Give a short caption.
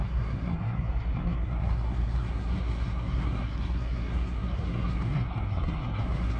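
TasRail 2010 class diesel locomotive working hard as it pulls a cement train past, its engine running with a steady low throb.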